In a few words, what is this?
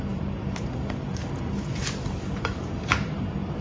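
kitchen utensils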